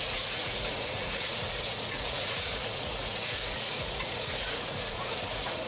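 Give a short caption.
Chicken chunks and chorizo sizzling in hot oil in a metal pot while a wooden spoon stirs them, scraping the pot and knocking against it a few times.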